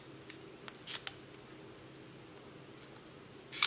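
Minox B sub-miniature camera's shutter giving a little soft click as it is fired by its cable release, once right at the start and again near the end, with a few fainter ticks from the camera and release between.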